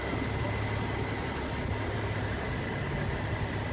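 Heavy truck engine idling: a steady low hum with a thin, steady high tone above it.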